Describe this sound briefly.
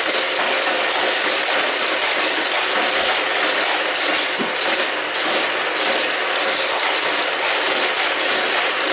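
Two motorized Hot Wheels Criss Cross Crash track sets running at once: the motor-driven power wheels whirr as they fling die-cast cars around the plastic loops, and the cars clatter along the track and clack into each other in the crash zones. The result is a rapid, continuous clatter.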